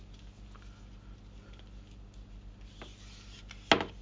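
A long black power cable being handled and pulled through the hands, a faint rubbing and rustling, with a small click about three seconds in and a sharp knock near the end. A low steady electrical hum lies underneath.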